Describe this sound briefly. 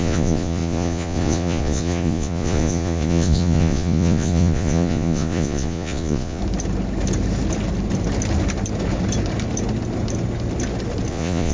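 Lifted Jeep Wrangler YJ crawling over a rough, rocky gravel track. Its engine runs with a steady low drone, broken by frequent knocks and rattles from the body and from stones under the tyres.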